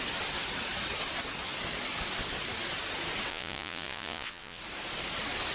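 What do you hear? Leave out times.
Shortwave static and hiss from an AM receiver tuned to the weak 17.760 MHz signal: a steady rushing noise with no clear programme audio.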